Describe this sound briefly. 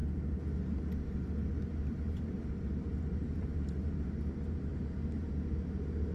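Cabin noise of a Boeing 787-9 with Rolls-Royce Trent 1000 engines taxiing onto the runway: a steady low engine and airframe rumble.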